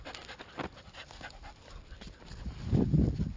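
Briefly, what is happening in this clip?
A dog panting hard close to the microphone after running.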